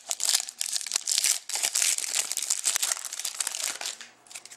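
Shiny foil wrapper of a 2011-12 Panini Certified hockey card pack crinkling as it is torn open and the cards are pulled out, the crackling dying away about four seconds in.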